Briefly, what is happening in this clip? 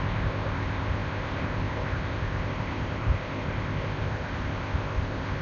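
Steady roar of a paint spray booth's ventilation fans running, with a low hum underneath and no change in level.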